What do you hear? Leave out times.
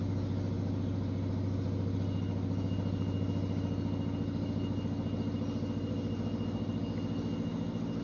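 Narrowboat's inboard diesel engine running steadily at slow cruising speed, a constant low hum.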